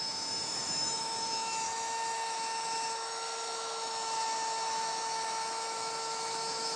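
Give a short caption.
Porter-Cable plunge router running at full speed with a steady high whine as it cuts a circular groove in a small wooden workpiece.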